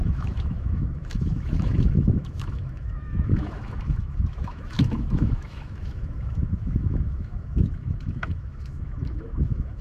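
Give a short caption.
Wind rumbling on the microphone over water lapping and splashing against a small wooden outrigger canoe, with irregular knocks and splashes.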